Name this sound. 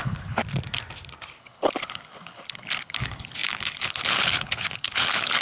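plastic bag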